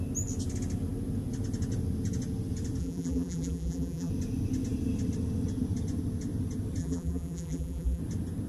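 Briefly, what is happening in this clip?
Outdoor backyard ambience.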